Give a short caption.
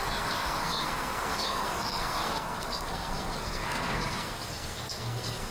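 Small birds chirping in quick repeated notes over a low steady hum.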